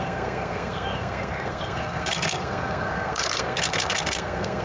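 A single-lens reflex camera's shutter firing in rapid bursts: two clicks a little over two seconds in, then a run of about half a dozen, and another burst starting at the very end. Small birds chirp faintly in the first two seconds over a steady low rumble.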